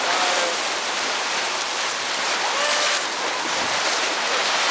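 Whitewater rapids rushing steadily around an inflatable raft.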